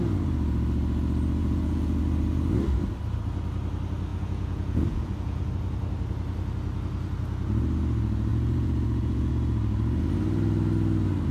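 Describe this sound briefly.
Motorcycle engine heard from the rider's seat. It revs up and eases off several times.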